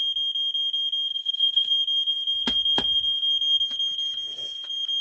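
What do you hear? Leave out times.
Vintage Gateway Scientific 'Smokey Stover' Model 4001 smoke detector's piezo horn sounding a loud, steady, high-pitched alarm tone, set off from its test button.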